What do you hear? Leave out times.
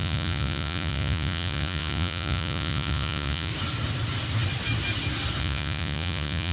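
Goods train of covered wagons rolling along the tracks.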